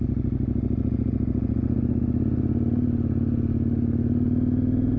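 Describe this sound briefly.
KTM motorcycle engine running steadily under way.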